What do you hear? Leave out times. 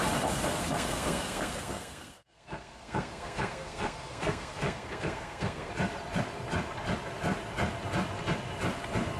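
Southern Railway S15 4-6-0 steam locomotive No. 825 running past at close range, its exhaust beating steadily over loud hissing steam.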